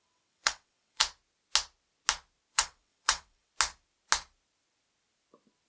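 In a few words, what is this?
hammer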